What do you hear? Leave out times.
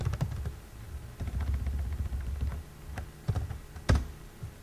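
Typing on a computer keyboard: a run of quick, uneven key clicks, with one louder keystroke later on.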